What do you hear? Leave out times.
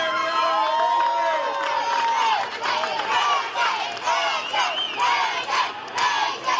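A group of children cheering and shouting together, many high voices overlapping.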